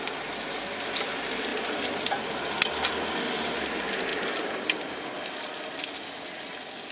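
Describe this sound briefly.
Bacon frying in a pan, a steady sizzle with scattered clicks and knocks of a utensil.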